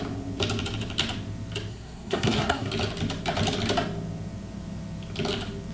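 Typing on a computer keyboard: short bursts of rapid keystrokes separated by brief pauses.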